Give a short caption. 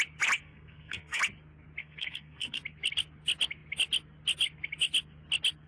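Female quail calling in a long run of short, sharp calls.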